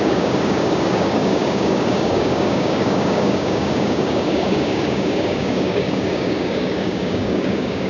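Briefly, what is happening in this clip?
Wind buffeting the camera's microphone, a steady rushing noise.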